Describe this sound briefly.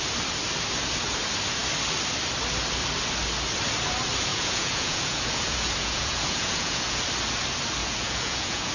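Typhoon-force wind and driving rain, a loud, steady rush of noise.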